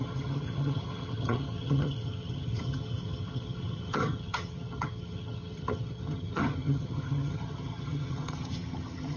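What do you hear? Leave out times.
A Samsung front-loading washing machine running with a steady low hum.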